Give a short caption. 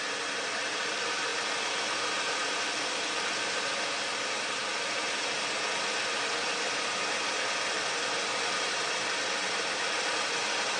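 Knee mill running steadily with the edge finder in its spindle.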